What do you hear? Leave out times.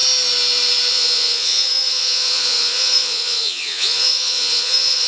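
Electric angle grinder with a cup wire brush running at speed, its whine dipping again and again as the brush is pressed against a corroded metal buckle to strip the oxides.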